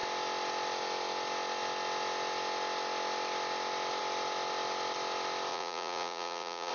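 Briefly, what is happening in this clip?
Wood lathe motor running steadily at constant speed, a steady hum with several fixed tones, while a handful of wood shavings is pressed against the spinning turned piece to burnish it.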